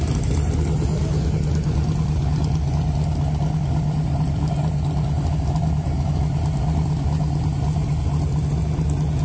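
Turbocharged small-block Ford V8 of a Fox-body Mustang drag car idling steadily and loudly, with no revving.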